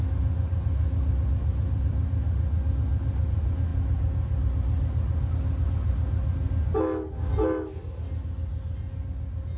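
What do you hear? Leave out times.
Amtrak GE P42DC diesel locomotive and passenger train rolling by with a heavy, steady rumble.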